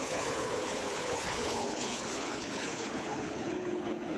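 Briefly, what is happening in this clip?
A field of PASS South super late model stock cars racing in a pack, many V8 engines running hard together, loud and continuous. The combined engine pitch rises and falls in long waves as the pack comes past and goes through the turns.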